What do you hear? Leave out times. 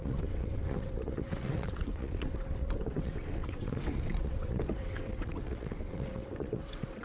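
Kayak under way on open lake water: wind rumbling on the microphone and water lapping against the hull, with light scattered ticks and a faint steady hum.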